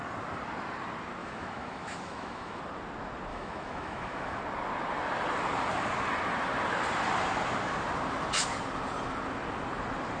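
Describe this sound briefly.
A passenger train rolling slowly by.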